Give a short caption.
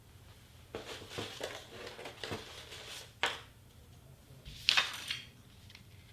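Cut cardstock pieces being handled and laid out: paper rustling and sliding.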